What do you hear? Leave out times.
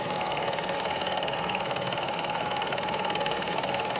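Old cine film projector running.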